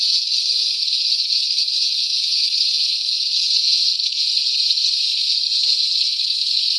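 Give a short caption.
Chicken shashlik skewers sizzling steadily in a shallow layer of hot oil in a frying pan.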